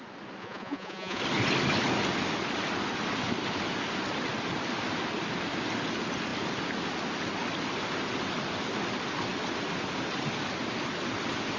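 Mountain stream rapids rushing over rocks, a steady roar of white water that swells about a second in, then holds level.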